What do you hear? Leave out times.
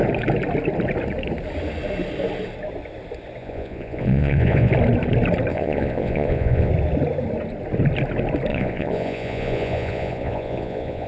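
Scuba breathing underwater.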